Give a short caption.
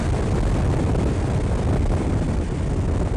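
Motorcycle engine accelerating hard.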